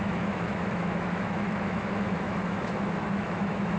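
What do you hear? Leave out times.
Steady cockpit noise of an Airbus A321 in flight: an even rush of air and air-conditioning with a constant low hum, and a few faint clicks.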